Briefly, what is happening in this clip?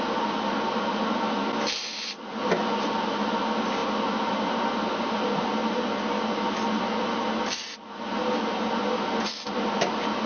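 Small steel parts clinking and tapping as a drilled mounting plate, bolts and a chainsaw bar are handled at a bench vise.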